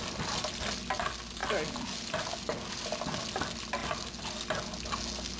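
Wooden spatula stirring and scraping sliced garlic, ginger and whole spices across a nonstick frying pan, over a steady low sizzle of a little hot oil as the spices fry. The sound cuts out for a moment near the end.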